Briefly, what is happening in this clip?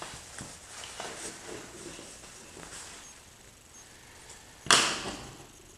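Nylon shell fabric of a down quilt rustling and shifting as it is handled, with small scattered clicks.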